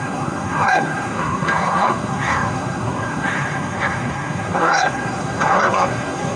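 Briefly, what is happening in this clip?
Waterbirds calling: a few faint calls.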